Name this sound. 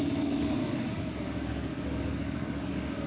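car engine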